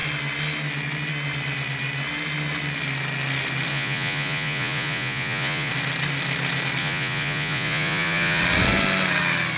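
Electric motors and propellers of a multirotor quadcopter buzzing steadily in flight, heard close from its onboard camera, with the pitch rising and the sound swelling briefly about eight and a half seconds in as the throttle changes. The propellers are not yet balanced.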